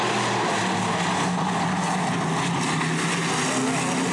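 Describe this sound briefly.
Several dirt-track stock car V8 engines racing at once, loud and steady, their overlapping engine notes rising and falling as the cars run through the turns.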